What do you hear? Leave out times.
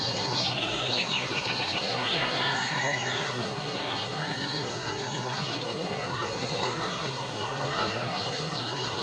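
Forest ambience: many birds calling at once over a steady wash of background noise.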